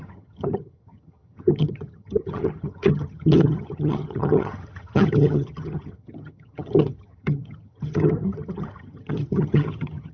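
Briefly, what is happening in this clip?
Sea water slapping and knocking against the hull of a small outrigger boat in irregular bursts.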